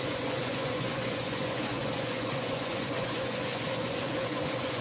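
Metal lathe running steadily with a constant mid-pitched hum as the tool turns down the diameter of an aluminium part.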